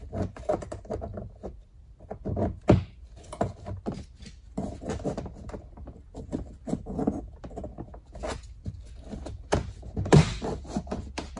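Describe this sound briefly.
Plastic trim tools prying a Peugeot 407's door card away from the door: a run of clicks, taps and scrapes of plastic on the panel.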